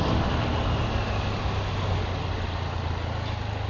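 Motorcycle engine running steadily on the move, a low hum under road and wind noise.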